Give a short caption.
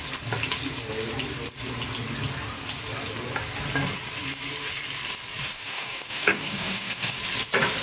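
Garlic, onion and tomato sizzling as they sauté in oil in a stainless steel pot, stirred with a wooden spatula, with scattered sharp clicks over a steady hiss.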